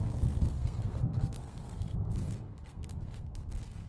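A deep, heavy rumble with crackling over it that fades gradually and cuts off near the end.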